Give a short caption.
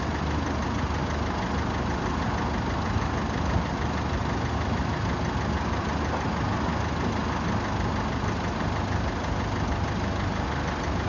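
Road vehicles idling at the closed crossing barriers: a steady low engine drone over an even background hiss.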